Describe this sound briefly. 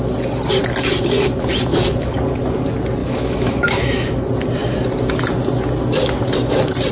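Large kitchen knife cutting down through a whole raw chicken on a plastic cutting board.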